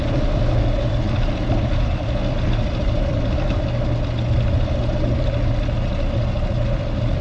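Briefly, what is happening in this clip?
Steady city street traffic, with vehicle engines running close by over a low rumble.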